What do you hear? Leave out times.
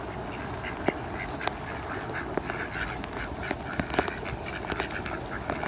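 A crowd of mallard ducks quacking and chattering close by.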